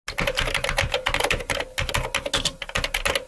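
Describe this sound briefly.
Typing on a computer keyboard.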